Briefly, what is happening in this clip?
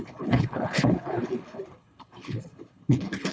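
A cardboard shipping case and the shrink-wrapped boxes inside it being handled and slid out.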